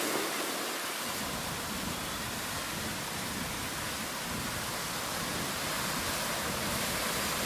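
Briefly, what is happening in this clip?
Rough surf breaking and washing in over rocks and sand in a continuous rush.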